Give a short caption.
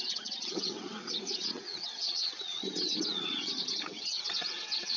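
Birds chirping all through with many short, quick high notes, over irregular crunching and tearing sounds of lion cubs and a lioness feeding on a warthog carcass.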